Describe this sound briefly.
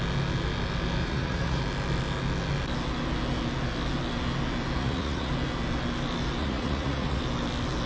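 Cordless electric dog clipper running with a steady, unbroken hum as it shaves a small dog's coat.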